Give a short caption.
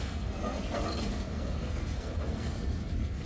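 Freight cars of a mixed freight train rolling past: a steady, loud rumble of steel wheels on the rails, with clicks as the wheels pass over rail joints.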